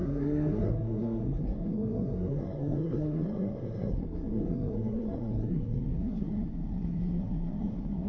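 Ford Mustang S550's 5.0 V8, heard from inside the cabin, revving up under acceleration. It upshifts through the MT82 six-speed manual about one and a half, four and five and a half seconds in, then settles to a steady cruise.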